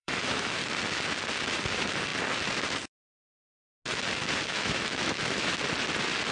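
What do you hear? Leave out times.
Crackling hiss of an old film's soundtrack, an even rain-like noise peppered with small clicks.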